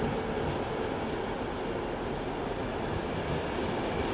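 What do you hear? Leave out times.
Passenger coaches rolling past along the platform, a steady rail rumble that slowly grows fainter.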